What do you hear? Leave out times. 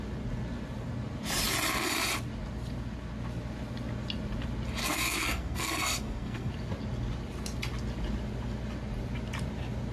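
A person eating cold ramen noodles.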